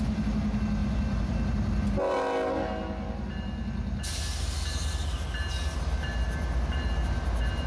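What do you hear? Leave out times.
BNSF diesel freight locomotives rumbling heavily as they pull past.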